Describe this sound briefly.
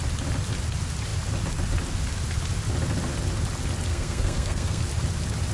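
Heavy rain falling steadily.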